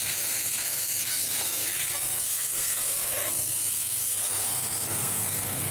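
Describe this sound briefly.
Steam hissing steadily from the hand nozzle of a Scarpavapor shoe-steaming machine as it is played over and into a shoe.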